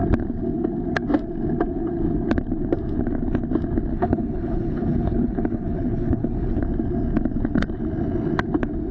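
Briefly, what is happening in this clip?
Muffled rumble of wind and road noise picked up by an action camera on a moving bicycle's mount, with frequent sharp knocks as the camera jolts over bumps.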